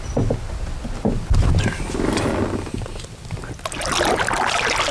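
Canoe paddling: three short thumps in the first two seconds, the loudest about one and a half seconds in, then from about four seconds in the splash and drip of paddle strokes in the water.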